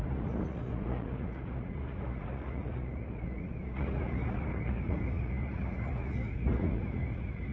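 Steady low rumble over the city in the aftermath of an airstrike, with a warbling alarm tone coming in about three and a half seconds in.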